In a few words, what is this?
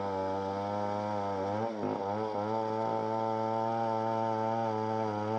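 chainsaw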